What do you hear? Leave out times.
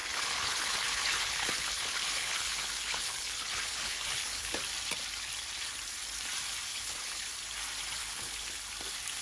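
Sliced raw beef sizzling in hot oil with garlic in a metal wok. The sizzle is loudest just after the meat goes in and eases off gradually, with a few clicks from a metal spatula stirring against the wok.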